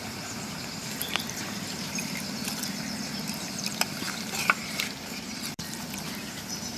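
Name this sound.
rooster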